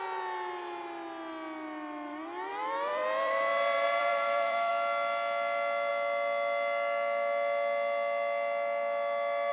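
Federal Signal 2T22A dual-tone outdoor warning siren sounding the wailing attack signal. Its two-note chord slides down in pitch for about three seconds, climbs back up over the next second or so, holds steady, and starts to fall again near the end.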